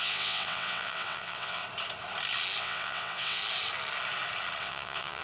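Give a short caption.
HSP Pangolin RC crawler's drivetrain running, a scraping, clattering mechanical noise that swells and eases repeatedly.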